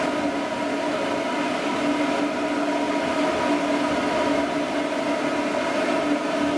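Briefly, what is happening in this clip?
Pet blow dryer running steadily: a loud, even rush of air with a steady motor hum.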